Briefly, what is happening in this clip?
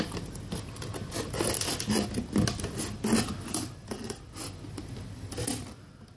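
Utility knife blade sawing through the wall of a thin plastic water bottle.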